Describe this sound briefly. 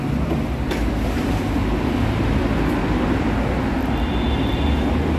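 Steady low rumble of a light-rail tram standing at a stop with its doors open, mixed with street noise.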